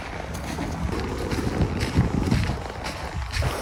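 Footsteps in snow while walking, with wind rumbling on the phone's microphone.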